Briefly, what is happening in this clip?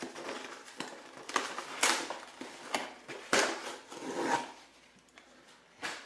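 A partwork pack being opened by hand: a busy run of crackles, rips and clicks from cardboard and a clear plastic blister tray.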